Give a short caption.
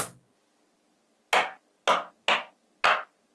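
Small magnetic balls clicking and snapping together one by one as a structure is built, sharp single clicks throughout.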